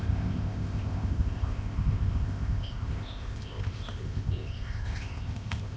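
A motor running steadily with a low, evenly pulsing rumble, with a few faint high chirps over it.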